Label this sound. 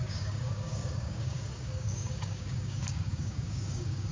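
engine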